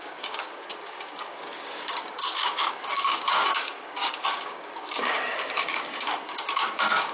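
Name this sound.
screwdriver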